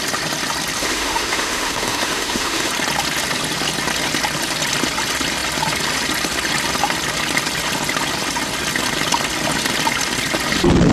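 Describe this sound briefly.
A small brook spilling steadily from a torn-up earthen bank into a muddy stream channel, a constant trickling pour.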